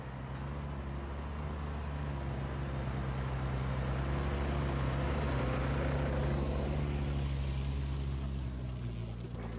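Polaris Sportsman ATV running together with the small gas engine of the log trailer's hydraulic power pack as they pull a heavy load of logs past, growing louder to a peak about five and a half seconds in and then fading. A few sharp clicks near the end.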